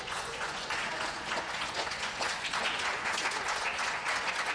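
Audience applauding in many scattered claps, growing denser and a little louder about halfway through.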